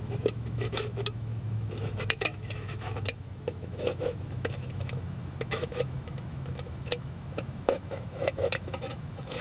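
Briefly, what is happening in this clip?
Knife blade cutting around a thin aluminium Foster's beer can: irregular metallic clicks, scrapes and crinkles as the blade pierces and tears the can wall.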